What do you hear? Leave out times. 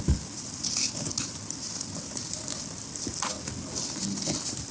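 Bare hands crushing and crumbling chunks of re-formed gym chalk and its powder: a continuous run of irregular crunches and crackles, with sharper snaps here and there.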